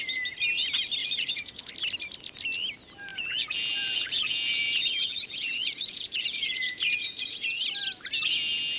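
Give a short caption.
A dense chorus of many small songbirds chirping and twittering, with quick overlapping high calls.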